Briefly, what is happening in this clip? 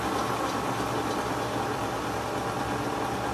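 Colormaq top-loading washing machine in its spin cycle: the drum spinning at speed with a steady motor hum, as the machine spins out the last of the water.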